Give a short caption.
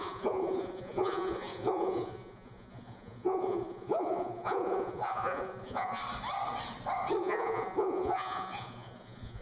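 Dogs barking over and over in short, sharp barks, with some higher yips mixed in, in excited group play among a pack of dogs.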